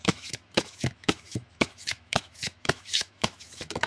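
A deck of cards being shuffled by hand: a quick, even run of sharp card slaps, about four a second.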